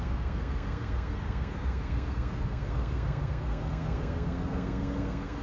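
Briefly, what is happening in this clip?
Outdoor background noise: a steady low rumble.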